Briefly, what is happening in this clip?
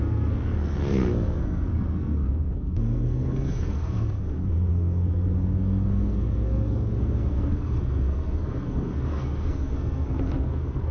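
In-cabin sound of a Toyota MR2's 3S-GTE turbocharged four-cylinder engine at a cruise, a steady low engine drone with road and tyre noise.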